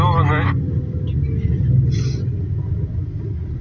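Steady low rumble of a sightseeing bus's engine and tyres, heard on board while it drives, after a voice trails off about half a second in.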